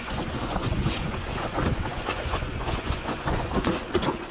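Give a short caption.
Wind buffeting the microphone of a handlebar-mounted action camera on a hardtail mountain bike riding downhill, with tyres crunching over dirt and dry leaves and the bike rattling and knocking over bumps.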